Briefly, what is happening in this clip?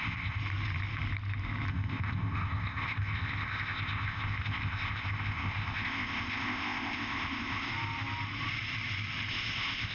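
Honda Civic Type R N3 rally car at full pace on a gravel stage, its engine running hard and rising and falling in pitch with the throttle and gear changes, over a steady rush of tyre and gravel noise.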